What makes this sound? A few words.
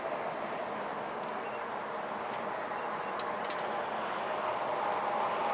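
boat motor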